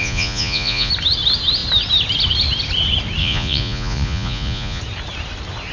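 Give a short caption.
Songbirds singing: many quick, repeated chirping and trilled phrases, overlapping, over a steady hiss.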